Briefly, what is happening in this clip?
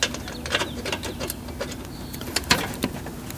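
Pliers gripping a screw driven into the core of a plastic push rivet and working it out.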